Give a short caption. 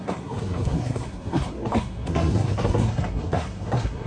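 Passenger train coach running along the track, heard from its open doorway.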